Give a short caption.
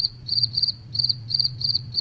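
Cricket chirping.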